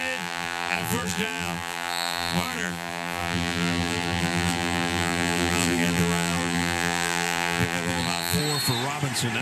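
Football game broadcast playing back at low level: commentators' voices over a steady stadium crowd noise, with a few sharp knocks and two brief high tones.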